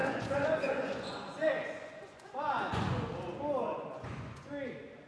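Basketball shoes squeaking in short, rising-and-falling squeals on a hardwood gym floor during play, with ball bounces and a loud thump just before the end, echoing in a large gym.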